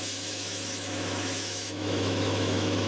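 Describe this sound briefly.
Belt grinder running with a steel axe drift of H13-type tool steel pressed against the abrasive belt, a steady grinding hiss.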